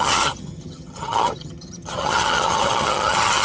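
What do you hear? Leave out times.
RC off-road crawler truck grinding up a muddy rock step: a scraping, whirring rush from its drivetrain and tyres working against mud and rock. It comes in short bursts.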